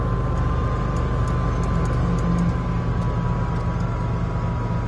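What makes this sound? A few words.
utility cart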